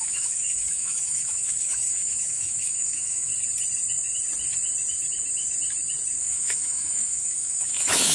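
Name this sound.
insects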